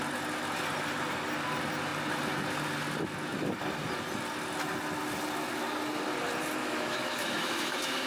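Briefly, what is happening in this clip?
Heavy construction machinery running steadily.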